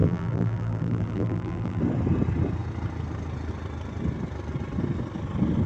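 A vehicle driving along a road: a steady low engine hum under a rumbling wind and road noise. The hum fades out about two seconds in.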